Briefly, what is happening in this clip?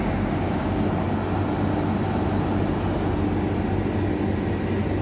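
WAG-7 electric locomotive standing with its auxiliary machinery running: a steady drone of blowers with a hum and several steady whining tones.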